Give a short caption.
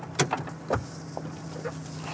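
Someone getting into a car: a run of clicks, knocks and jangling keys.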